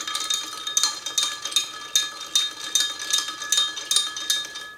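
Bar spoon stirring ice in a measuring jug of spirits, the ice clinking against the sides about two to three times a second; the stirring stops near the end.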